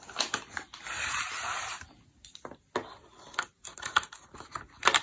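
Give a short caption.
Handling noises from a Surface Book laptop: scattered clicks and taps.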